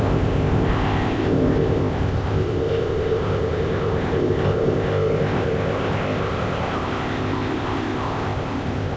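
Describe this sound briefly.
Dirt late model race car's V8 engine heard from inside the cockpit.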